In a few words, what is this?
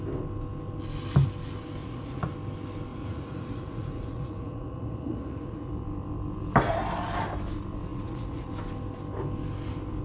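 spatula stirring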